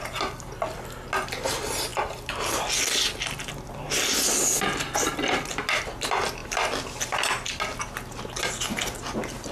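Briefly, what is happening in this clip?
Spoons and chopsticks clinking and scraping on plates while noodles are served and eaten: many short, irregular clicks, with a few longer swishing sounds mixed in.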